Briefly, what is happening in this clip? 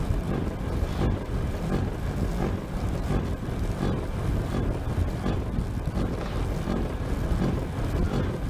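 Steady rushing wind and low rumble picked up by a camera inside the clear fairing of a pedal-powered aircraft as it moves fast along the runway.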